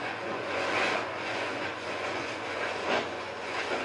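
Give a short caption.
Komatsu hydraulic excavator running steadily as it tears down a wood-frame house, with repeated irregular cracks and crunches of splintering timber and falling debris.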